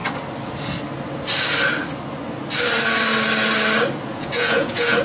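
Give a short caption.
Compressed air blown through a diesel fuel line in hissing bursts.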